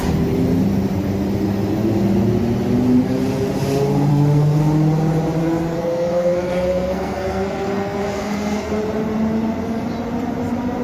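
ÖBB class 4020 electric multiple unit pulling out and accelerating, its traction motors whining in several tones that climb steadily in pitch as it gathers speed, over the rumble of wheels on rails.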